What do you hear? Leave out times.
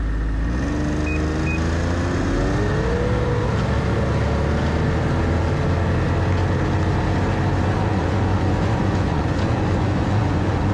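Snowmobile engine pulling away and speeding up.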